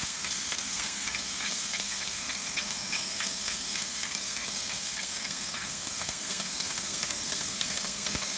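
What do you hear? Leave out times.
1500 W CNC fiber laser cutting sheet metal: a steady loud hiss of the assist-gas jet at the cutting head.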